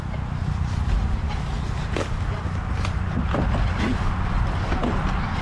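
Cyclocross bike ridden along a dirt trail: a steady low rumble of tyres and wind, with irregular knocks and rattles as the bike goes over bumps.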